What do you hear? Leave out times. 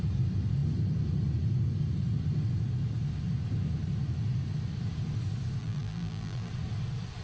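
Atlas V rocket's RD-180 first-stage engine in powered ascent, a deep low rumble heard from the ground that slowly fades as the rocket climbs away.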